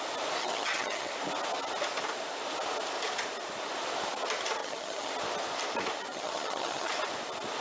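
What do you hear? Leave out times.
Indoor air rowing machine worked at a fast pace: the fan flywheel gives a steady whooshing rush.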